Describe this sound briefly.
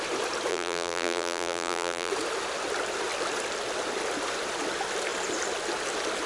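Shallow mountain stream rushing steadily over a stony riffle.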